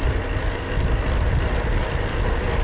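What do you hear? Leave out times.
Low wind rumble on the microphone of a camera on a moving bicycle, mixed with rolling road noise.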